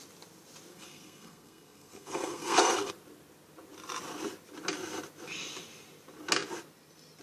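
Rubbing and rustling handling noises as a paper napkin is wiped over the face and the plastic Pie Face game unit is moved about. The loudest stretch comes about two and a half seconds in, and a short sharp knock follows near the end.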